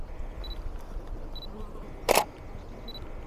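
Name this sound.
camera shutter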